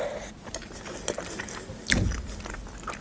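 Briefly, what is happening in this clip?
A person biting into a boiled khinkali dumpling and chewing it, with small wet mouth clicks throughout.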